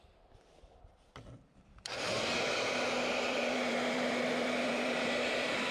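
Handheld hair dryer switched on about two seconds in, then running steadily: a loud rush of air with a steady low hum. It is blowing on a truck door lock that has frozen solid in minus-30 cold, to thaw it.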